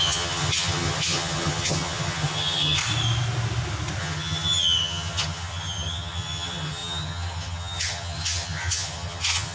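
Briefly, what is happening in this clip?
Sharp plastic clicks and snaps, a dozen or so at irregular intervals, as a smartphone's back cover is worked off by hand and its clips snap loose, over a low steady hum.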